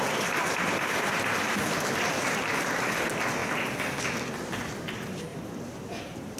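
Audience applauding, strongest at the start and dying away over the last few seconds.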